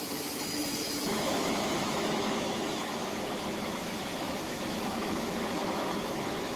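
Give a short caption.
F/A-18 jet engines running at high power on an aircraft carrier's flight deck: a continuous loud rush with steady whining tones.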